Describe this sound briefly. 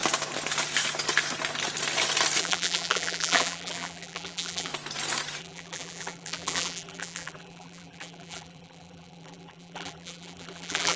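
Aluminium foil being crumpled and pressed by hand.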